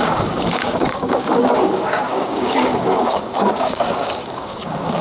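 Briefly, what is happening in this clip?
Footsteps on a wet concrete driveway.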